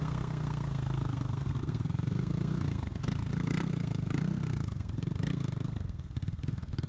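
Small motorcycle engine running close by under throttle, its revs easing off briefly twice and picking up again.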